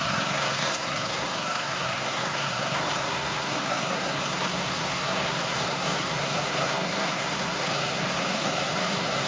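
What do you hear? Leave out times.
Small single-cylinder engine driving a coconut-frond shredder, running steadily with its rotor spinning free, with no fronds being fed.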